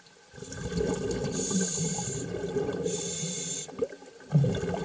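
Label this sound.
underwater bubbles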